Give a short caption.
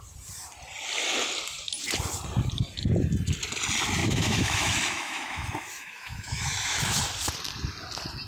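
Wind buffeting the phone's microphone in irregular gusts.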